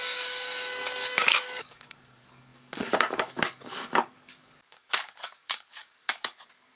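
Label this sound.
jointer, wooden boards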